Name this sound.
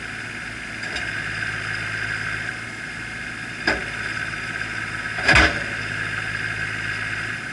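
seismic weight drop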